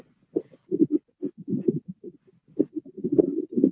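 A voice breaking up over a poor video-call connection, heard as muffled, choppy fragments with no clear words.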